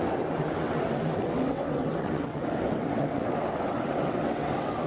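A pack of speedway motorcycles racing on a dirt oval, their 500cc single-cylinder engines running hard in a loud, continuous drone.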